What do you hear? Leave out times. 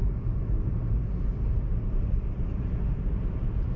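Car driving through city streets, heard from inside as a steady low road-and-engine rumble.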